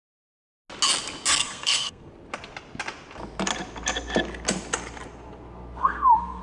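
Metal clicks and clinks of hand tools and engine parts as the cylinder head is taken off a GasGas EC 300 two-stroke engine. They start about half a second in, come thick at first and then scattered, and a short squeak rises and falls near the end.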